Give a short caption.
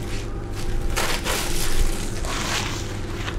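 Thin plastic bag crinkling and rustling as it is handled and pulled down over a person's head.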